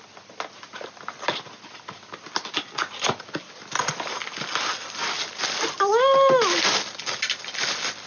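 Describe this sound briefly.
Plastic packaging crinkling and rustling, with scattered clicks and scrapes from a cardboard box, as a ring light and its cable are unpacked.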